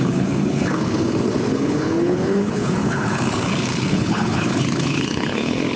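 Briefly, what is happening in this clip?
Motorcycle engines running as bikes ride past in a parade.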